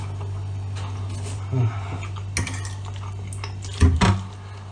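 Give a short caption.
Metal fork clinking and scraping on a plate while eating, a few sharp clinks spread out over the time. A steady low hum sits underneath.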